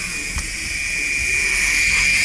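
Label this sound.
RC helicopter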